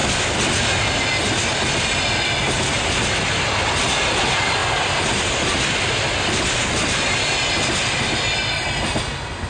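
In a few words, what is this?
train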